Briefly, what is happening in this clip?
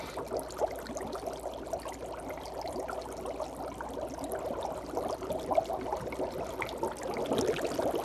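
Dry ice bubbling in water, a steady churning fizz of fine bubbles as the frozen carbon dioxide turns to gas.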